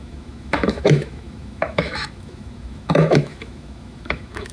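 Metal measuring spoon clinking and scraping against a spice jar as chili powder is scooped out, a few short clinks spread over several seconds.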